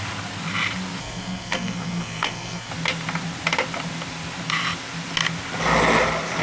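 Sony TC-WR710 cassette deck playing a tape: a steady low hum with scattered sharp clicks, and a rustle near the end.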